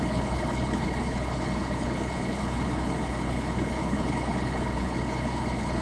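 Kubota DC-70 combine harvester's diesel engine running steadily, an even drone with a faint steady hum of tones over it.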